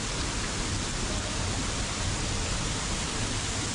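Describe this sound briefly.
Steady, even rush of falling water from a waterfall about 25 metres high, heard close up.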